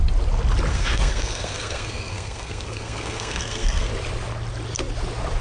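Wind buffeting the microphone with a steady low rumble, over small lake waves lapping on a rocky shore. A couple of brief sharp clicks come near the end.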